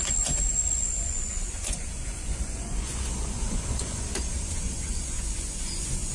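A few sharp clicks over a faint low hum and a thin steady high whine in a parked Honda City's cabin, ignition on with the warning lights lit and the engine not yet cranking.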